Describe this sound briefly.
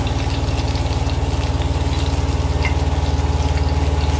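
Steady low motor hum throughout, with sparse faint crackles of hot oil still sizzling on the dosa tawa as the fried fish is lifted off.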